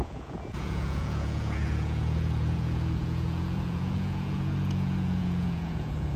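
A car engine running with a steady low drone, its pitch lifting slightly in the middle and easing off near the end. A couple of sharp knocks are heard right at the start.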